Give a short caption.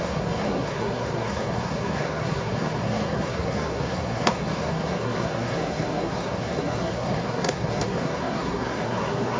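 Steady hum of running machinery, with a few light clicks.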